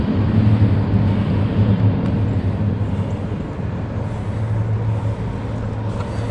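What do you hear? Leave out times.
Riding noise from a bike rolling along a paved path.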